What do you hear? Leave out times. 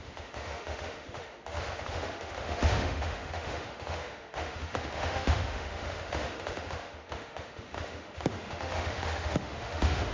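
Fireworks going off: a single bang, a short lull.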